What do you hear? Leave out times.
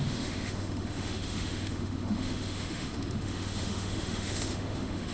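Boat's outboard motor running steadily at trolling speed, with scattered light clicks from a spinning reel as a hooked trout is played on a light rod.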